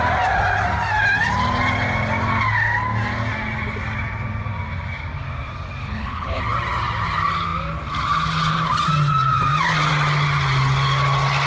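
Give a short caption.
Drift cars sliding with tyres squealing in long, wavering screeches, over the steady drone of engines held at high revs.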